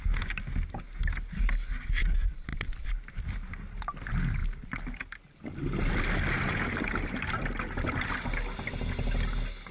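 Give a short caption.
Scuba diver breathing through a regulator underwater.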